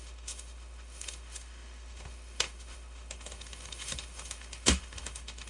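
Scattered light clicks and taps, with one sharper knock about four and a half seconds in, over a steady low hum.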